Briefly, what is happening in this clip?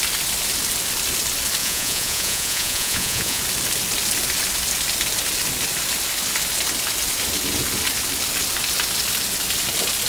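Steady hiss of falling rain.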